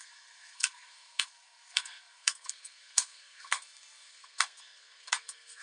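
Narrow wood chisel struck in light, sharp taps, about two a second, chopping out a rectangular slot in a small hardwood block.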